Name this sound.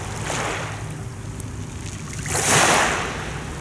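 sea waves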